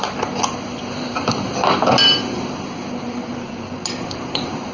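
Small handling clicks and clinks of a glass sauce bottle, its metal screw cap and a metal spoon, the loudest a sharp clink with a short ring about two seconds in, then a few faint ticks.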